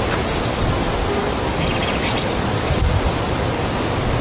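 Steady outdoor background noise with a few faint high chirps about halfway through, and a couple of soft knocks.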